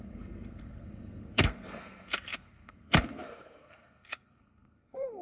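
Pump-action shotgun fired twice, about a second and a half apart, first a double rubber slug and then a solid rubber ball. The pump is racked between the shots with two quick clacks. A short voice falling in pitch comes near the end.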